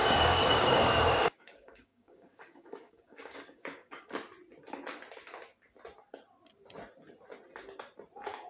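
Electric hand mixer (Moulinex) running steadily, beating eggs in a plastic bowl, then stopping abruptly about a second in. After that, soft rustling and crinkling as a paper sugar packet is opened.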